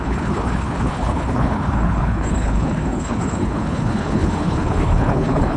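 Steady engine and road rumble of a city bus, heard from inside, with street traffic around it.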